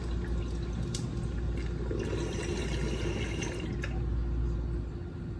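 Water bubbling in a glass mason jar bong as smoke is drawn through it, a steady gurgle that eases off about five seconds in. A single click about a second in.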